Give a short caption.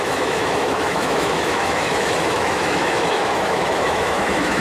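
Indian Railways WDP4 diesel locomotive, an EMD design with a 16-cylinder two-stroke engine, passing at speed.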